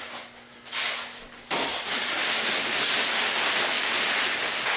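Clear plastic wrapping bag rustling and crinkling as it is pulled up off a computer tower case. It begins with a sharp crackle about one and a half seconds in and goes on steadily after faint handling sounds.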